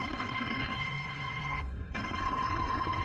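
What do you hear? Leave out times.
Portable 7D HIFU handpiece firing its ultrasound shots.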